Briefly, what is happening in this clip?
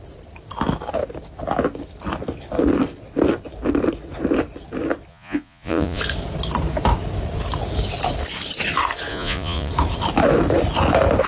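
Close-miked crunching and chewing of a wet chalk block.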